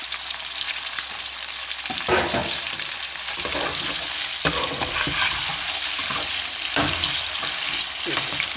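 Mutton rib chops sizzling in hot oil and masala in a metal pan. From about two seconds in, a spatula scrapes and knocks against the pan as the chops are stirred, with one sharp knock about three-quarters of the way through.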